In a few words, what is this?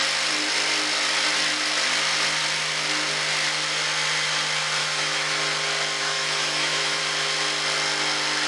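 jigsaw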